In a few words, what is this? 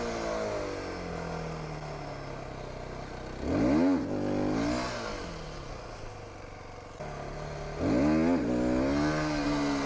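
motorcycle engine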